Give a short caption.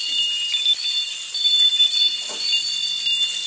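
Egg-battered eggplant frying in oil in a stainless steel pan: a sizzle with several steady high-pitched tones that break on and off, and a few faint ticks.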